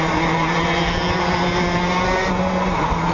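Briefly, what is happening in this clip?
Onboard sound of a KA3 Junior racing kart's two-stroke engine at racing speed. Its pitch climbs steadily through each straight and drops sharply as the driver brakes for a corner, several times over.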